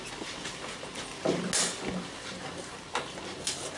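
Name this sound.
room noise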